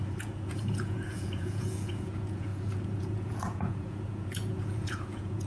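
A few faint clicks and light scrapes of a metal fork moving raw puntarelle salad in a ceramic bowl, over a low steady hum.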